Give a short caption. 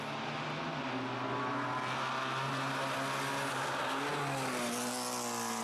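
Small race car's engine revving hard and dropping back again and again as the car accelerates and brakes between slalom cones, its pitch rising and falling many times.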